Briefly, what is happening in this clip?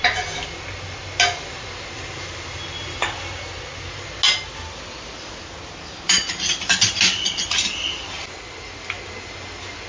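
Serving spoons and cutlery clinking against plates and bowls: about fifteen sharp, separate clinks at irregular intervals.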